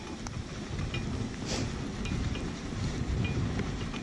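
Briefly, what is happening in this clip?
Dog sled running over a packed-snow trail: a steady rumble and scrape from the runners, with light scattered ticks and rattles.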